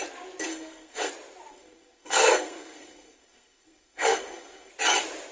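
A small hand scoop scraping through a loose mix of soil and coir pith and against the clay bowl it is being scooped into. It makes a series of short, faint scrapes at uneven intervals.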